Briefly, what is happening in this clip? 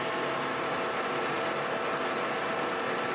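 Metal lathe running with its chuck spinning, a steady mechanical whine from the gear drive.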